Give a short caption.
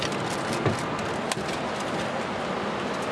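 Steady rushing noise on a Boeing 767 flight deck while the airliner taxis in on idling engines, with scattered faint ticks and clicks.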